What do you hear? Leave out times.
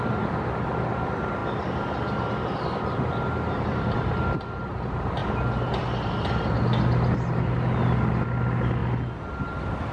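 Wind gusting on the microphone over the steady rumble of road traffic.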